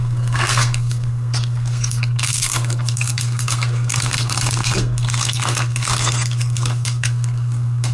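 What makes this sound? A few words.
booster pack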